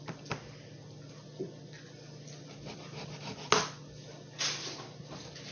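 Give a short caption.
Kitchen handling noises.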